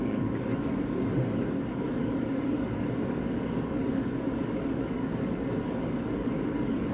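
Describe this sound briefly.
Tokaido Shinkansen train approaching the station platform: a steady rumble with a faint steady hum, not yet growing louder.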